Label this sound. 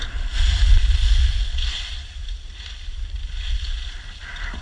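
skis on snow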